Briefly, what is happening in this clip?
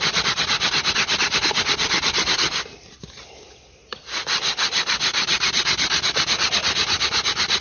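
Hand-drill friction fire: a hazel spindle spun back and forth in the socket of a dry bay laurel hearth board, a steady dry grinding of wood on wood.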